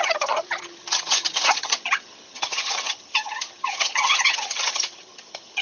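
Crinkling plastic wrapping and light clicks and taps as a small plastic cup and a plastic-wrapped utensil packet are handled and set down on a wooden table, with a few brief squeaks.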